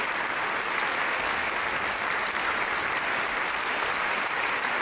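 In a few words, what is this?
applause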